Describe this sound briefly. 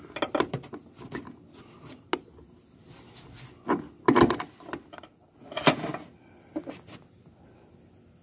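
Irregular knocks, scrapes and squeaks of hands and tools working an old boat seat loose from its metal mounting.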